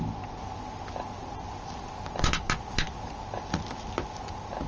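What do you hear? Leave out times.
Plastic snap latches of a Nokia 6300's label cover assembly clicking into the B cover.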